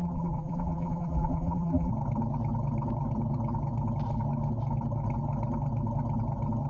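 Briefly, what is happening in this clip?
Dodge Challenger R/T's 5.7-litre Hemi V8, fitted with a Comp Cams 274 camshaft, idling steadily after a cold start, heard at the tailpipes.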